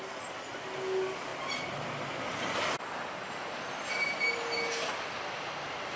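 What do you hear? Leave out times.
Semi-trucks hauling shipping containers rumble past in steady traffic noise, with a few brief squeals and a couple of sharp clunks.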